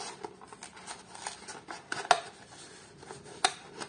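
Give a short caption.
Cardboard backing of a toy car blister pack being torn open by hand, with the clear plastic blister crinkling as it is pulled free, in irregular bursts of ripping.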